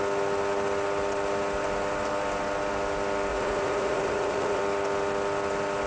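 Steady cockpit hum of a Boeing 737 Classic full flight simulator on final approach: an even drone with several held tones that does not change, the simulated engine and cockpit noise.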